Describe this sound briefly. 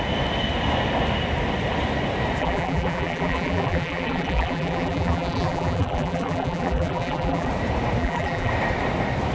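Steady running noise of a Taiwan High Speed Rail 700T electric high-speed train heard from inside the passenger cabin while travelling at speed: an even, unbroken low rumble with a faint high whine above it.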